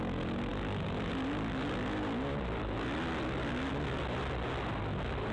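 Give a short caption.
Motocross bike engine, loud and heard up close from an onboard camera, revving up and falling back again and again as the rider accelerates, shifts and brakes around the dirt track.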